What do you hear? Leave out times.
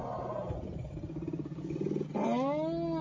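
African elephants calling around a newborn calf.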